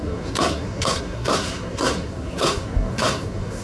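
Nikon DSLR shutter firing in a run of six sharp clicks, about two a second, as a photo session goes on.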